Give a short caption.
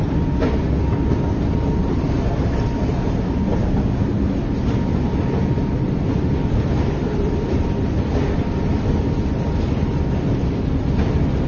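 Escalator running: a steady low mechanical rumble from its drive and moving steps, with a faint steady whine and a few light clicks.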